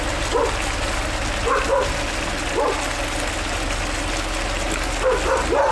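Dogs barking in short sharp barks, about eight in three groups: one, then a few around one and a half to two and a half seconds in, then a quick run of four near the end. The speaker takes the barking as the dogs having smelled the meat.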